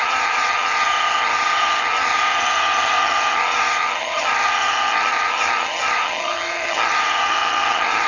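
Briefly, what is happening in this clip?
Airbrush compressor running with a steady electric buzz, under the hiss of air and paint spraying from the airbrush.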